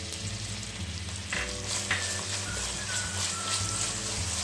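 Chopped tomatoes sizzling in hot spiced oil in a nonstick kadhai while a spatula stirs them, with a steady frying hiss and a few sharper clicks.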